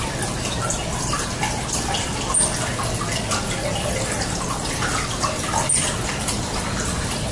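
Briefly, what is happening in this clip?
Water dripping and trickling.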